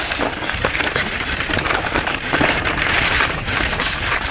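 Electric mountain bike riding fast down a snow-covered trail: tyres crunching through the snow, with a rapid run of knocks and rattles from the bike over roots and rocks.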